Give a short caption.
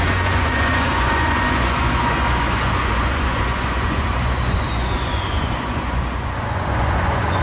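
A train moving past a station platform.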